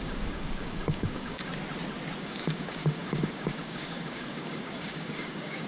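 Fishing gear being handled in a plastic kayak: about six sharp clicks and knocks over the first few seconds, then only a faint steady background with a few faint high chirps.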